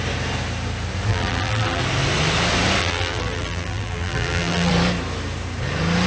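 Off-road vehicle's engine revving, its pitch rising and falling several times as it accelerates under load.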